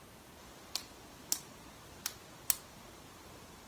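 Four short, sharp clicks at uneven spacing over a near-silent room.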